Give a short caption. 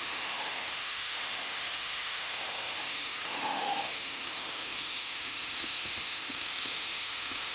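KATO N-gauge model of the JR 381 series 'Yuttari Yakumo' express running past at close range: a soft hiss of metal wheels on the track with a faint motor hum and light clicks at the rail joints.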